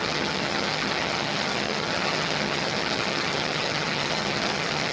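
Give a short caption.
Whitewater of a waterfall pouring over rocks: a loud, steady rush of falling water.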